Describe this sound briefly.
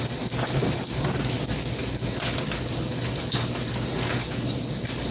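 Catfish and a hush puppy cake frying in hot oil in skillets, a steady sizzle with small pops and crackles.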